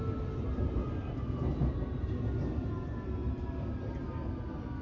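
London Underground Metropolitan line train running, heard from inside the carriage: a steady low rumble of wheels on track, with the traction motors' whine slowly falling in pitch as the train slows.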